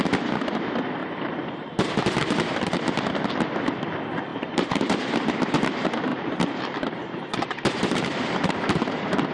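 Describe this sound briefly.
Aerial fireworks display: a dense, continuous barrage of bangs and crackling from bursting shells and comets. It eases briefly a few times.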